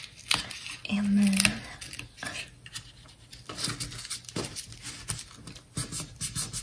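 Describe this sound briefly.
Card stock and vellum being handled and pressed by hand: scattered rustles, scrapes and small clicks as a folder flap is folded over and smoothed down.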